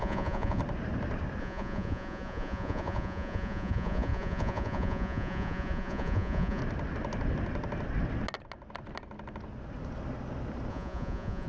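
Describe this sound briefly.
Jeep Wrangler driving over a rough dirt trail: engine running under a steady noise of rapid rattling and knocking.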